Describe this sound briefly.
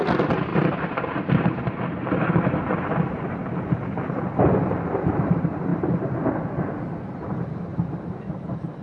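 Thunder from a lightning strike.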